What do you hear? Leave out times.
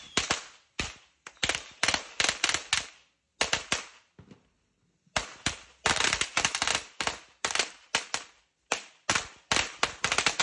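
A string of firecrackers going off on pavement.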